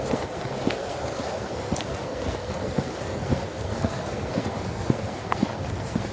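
Footsteps on an asphalt path, about two steps a second, heard over a steady low background noise.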